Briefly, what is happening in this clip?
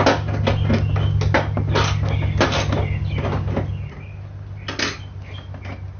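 Quick clicks, snaps and rattles of the black trim piece between a Toyota Prius's headlight and fender being pried and worked by hand and tool, heard over a steady low hum.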